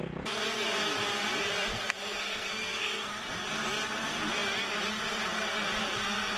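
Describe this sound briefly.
A dirt bike engine running at low revs.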